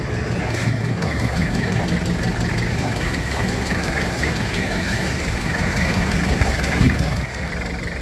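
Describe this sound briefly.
Toyota Qualis engine running steadily at low speed as the vehicle creeps along, a low even hum.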